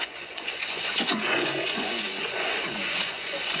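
Animal growls and calls from a lion attacking a buffalo at close range: several short calls that rise and fall in pitch.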